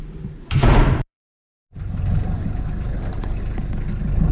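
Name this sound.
vehicle engine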